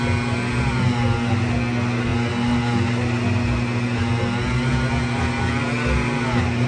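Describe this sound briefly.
Dremel rotary tool running with a felt polishing wheel on a Zippo lighter's metal case, a steady motor whine whose pitch sags and recovers a few times as the wheel is pressed onto the case, over a steady low hum.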